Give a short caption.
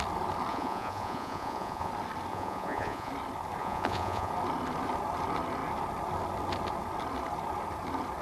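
Steady rushing wind and tyre-on-asphalt road noise picked up by a bicycle-mounted action camera while riding.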